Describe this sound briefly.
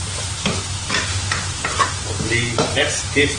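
Onions, tomato and sambal paste sizzling in a hot oiled wok as a wooden spatula stirs them.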